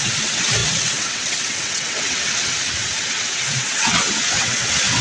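Steady rushing noise, with a few soft low knocks about three and a half to four and a half seconds in.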